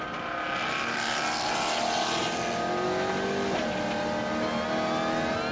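BMW M3 E92's V8 running through an aftermarket Valvetronic performance exhaust, loud, with revs falling off around the middle and climbing steadily under acceleration near the end.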